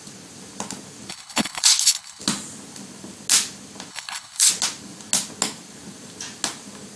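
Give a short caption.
Logs crackling in an open fire: irregular sharp pops and snaps, with a handful of louder cracks among them.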